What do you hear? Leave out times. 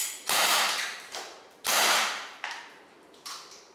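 HFC HG-196 Mauser C96 full-metal gas blowback airsoft pistol firing four sharp shots, the bolt cycling with each one.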